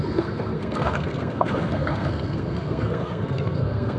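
Shallow seawater sloshing and splashing around a person's legs and a net as they wade, with scattered small ticks.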